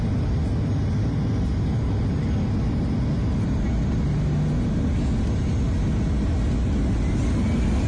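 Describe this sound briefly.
Airliner's jet engines heard from inside the cabin: a steady low rumble.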